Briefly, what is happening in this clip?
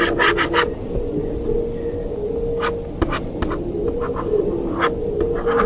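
Plastic stylus scratching and ticking across the pressure-sensitive screen of an LCD writing tablet, faint and in short irregular strokes as letters are written.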